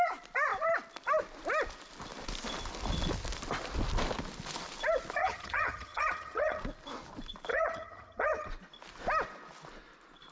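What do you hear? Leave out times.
Hunting hound giving voice in bouts of short, high, yelping barks, several at a time with pauses between, as a hound does on a hare's trail.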